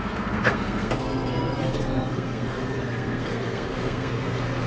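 A couple of short clicks as a glass shop door is pushed open, then the steady low hum of a convenience store's coolers and drink machines.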